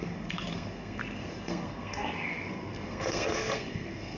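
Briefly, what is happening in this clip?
A person chewing a mouthful of rice, with soft wet mouth clicks.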